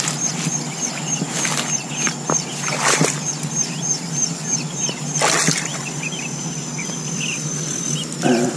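Footsteps and stems brushing as someone pushes through tall grass and reeds, with a few louder swishes. Behind it a high chirp repeats about three times a second, giving way to a steady high whine past the middle.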